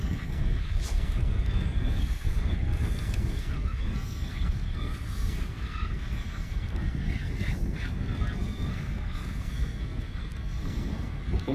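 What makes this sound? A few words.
wind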